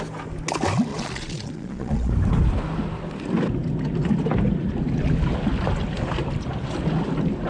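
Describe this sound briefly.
Wind buffeting the microphone and water slapping against the hull of a small boat on open sea, with a few sharp knocks.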